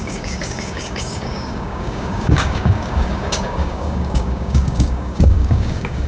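Scattered clicks and light knocks of a plastic toy being mouthed and pulled by a Shiba Inu on a rug, with two heavier thumps about two and five seconds in.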